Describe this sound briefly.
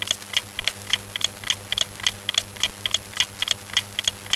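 Clock movements ticking.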